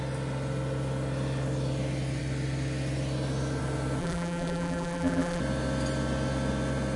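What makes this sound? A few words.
excavator engine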